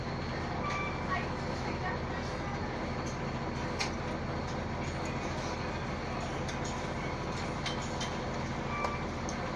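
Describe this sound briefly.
Steady interior drone of an Orion VII hybrid-electric city bus, a low even hum of the drivetrain and cabin with no rise or fall in level.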